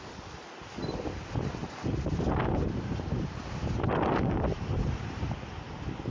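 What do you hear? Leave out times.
Strong gusty wind buffeting a microphone in a furry windscreen.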